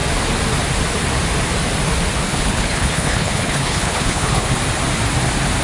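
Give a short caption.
Waterfall in full flow, heard close up from the rock cave behind the falling curtain of water: a steady, unbroken rush.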